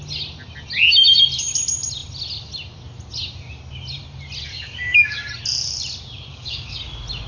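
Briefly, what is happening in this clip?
Woodland songbirds singing.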